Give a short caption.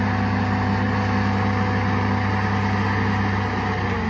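Ditch Witch SK3000 compact track loader's engine running at high, steady revs while it lifts a heavy log in its grapple.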